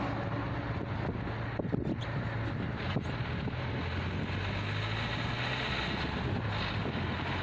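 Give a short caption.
A car travelling along a road: a steady engine drone and road noise, with wind on the microphone.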